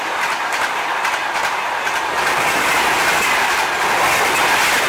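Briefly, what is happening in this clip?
The LHB coaches of a passing express train rolling by at speed, its wheels clattering rhythmically over the rail joints.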